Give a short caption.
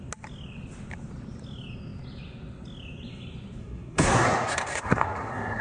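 Birds calling in short falling notes.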